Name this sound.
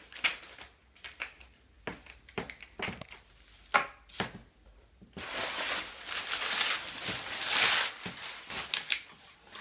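packaging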